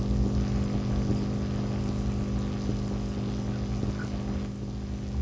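Steady low hum with a faint hiss under it: background noise on the call line during a pause in speech.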